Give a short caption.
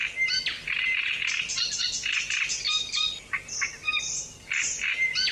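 A sequence of animal calls.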